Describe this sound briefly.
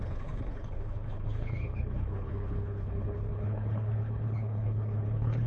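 Farm tractor engine and a skid steer loader running steadily.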